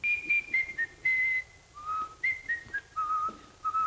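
A person whistling a slow tune in clear single notes that step downward in pitch, ending on a longer wavering note. A sharp click comes as the sound starts.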